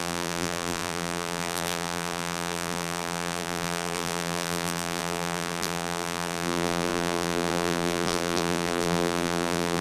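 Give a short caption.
Steady outdoor hiss with scattered small clicks and rustles of dry leaf litter as hands dig at tree roots.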